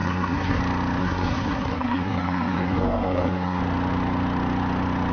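Small longtail boat motor running steadily at speed, its pitch held constant under load.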